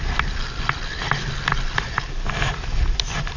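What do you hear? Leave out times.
Low wind rumble on the microphone with scattered small clicks and taps of handling.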